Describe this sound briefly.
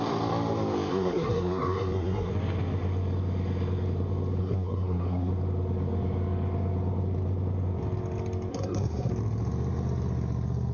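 Drag-race car engines, loud throughout.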